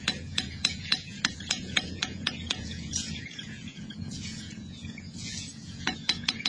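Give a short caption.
Machete tapping a bamboo stake into the ground.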